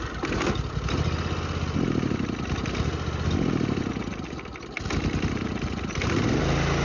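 Pressure washer's gas engine running unevenly, its level rising and dipping, then settling into a steadier run near the end. It is running again after a fuel line pinched under the machine was freed.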